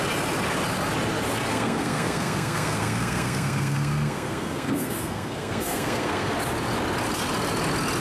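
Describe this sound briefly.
Heavy HOWO dump trucks' diesel engines running steadily.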